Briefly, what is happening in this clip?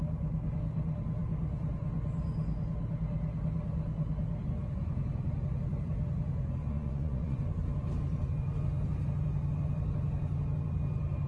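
Bus engine running, heard from inside the passenger saloon as a steady low drone.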